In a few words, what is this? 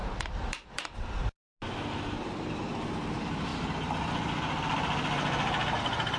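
handle knocking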